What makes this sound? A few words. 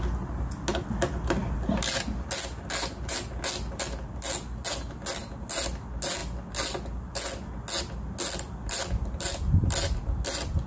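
ratchet screwdriver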